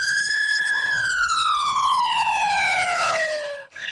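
Fire engine siren wailing: the pitch climbs quickly, holds high for about half a second, then slides slowly down through the rest of the wail and cuts off abruptly near the end.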